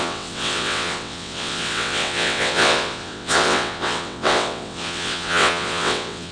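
A paddle brush drawn again and again through a long, thick curly wig, each stroke a rasping swish that fades out, about one or two a second.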